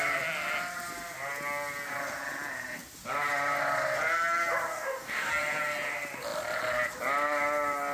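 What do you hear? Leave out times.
A flock of sheep, ewes and lambs, bleating over and over at feeding time, many calls overlapping, each with a quavering, wavering pitch.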